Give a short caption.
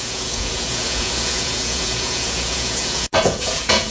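Chopped bacon sizzling steadily as it renders in a stainless steel pot.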